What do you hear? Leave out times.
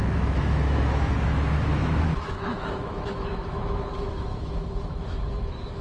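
Riding noise from a hardtail mountain bike on slick street tyres on asphalt.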